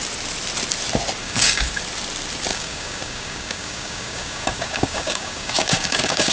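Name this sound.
wrapping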